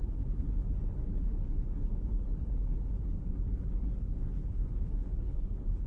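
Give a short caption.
Steady low rumble of a moving car heard from inside the cabin: tyre and engine noise at cruising speed.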